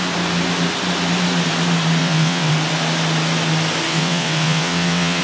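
Light Modified pulling tractor's engine running loud and flat out at a steady pitch, under full load as it drags a weight-transfer sled.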